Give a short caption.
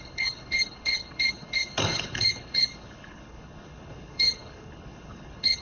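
DEKO LL12-GTD 3D laser level's out-of-level alarm.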